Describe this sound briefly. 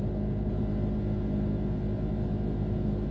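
Steady cabin drone of an Airbus A330-200's Rolls-Royce Trent 700 turbofans climbing out after takeoff, heard through the fuselage. It is a constant low hum made of several steady tones, the strongest a low one.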